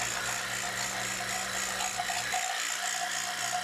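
An electric motor-driven machine running steadily with a hum and a rattle.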